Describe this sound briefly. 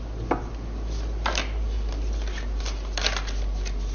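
A tarot deck being shuffled and handled by hand, with a few short, sharp card snaps.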